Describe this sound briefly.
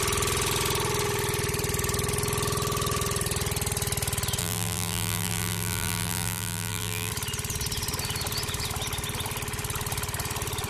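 Single-cylinder diesel water-pump engine cranked to a start.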